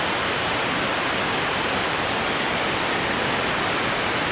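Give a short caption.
Soda wash nozzle blasting soda media into a plugged radiator core: a loud, steady hiss that does not change throughout.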